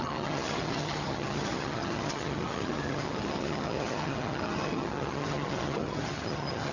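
Zipper carnival ride's machinery running while its cars are moved past the loading platform: a steady mechanical rumble with scattered clanks and short metallic squeaks.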